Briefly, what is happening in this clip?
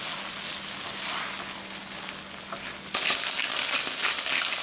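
Food sizzling in a hot frying pan in two loud stretches, with quieter spatula stirring between them; two sharp clicks come just before the first sizzle.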